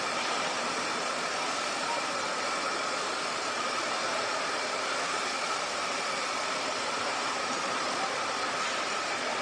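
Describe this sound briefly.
Heller CNC crankshaft pin milling machine cutting a crankshaft pin: a steady machining din carrying a faint steady tone.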